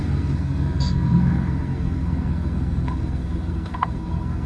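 A motor engine running steadily at constant speed, a low drone that eases off slightly near the end, with a few faint clicks.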